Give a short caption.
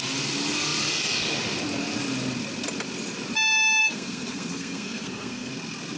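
Busy market background with traffic noise and distant voices.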